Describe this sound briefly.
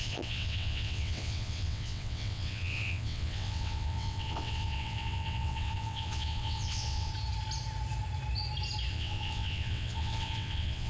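Outdoor ambience: scattered bird chirps over a steady low rumble.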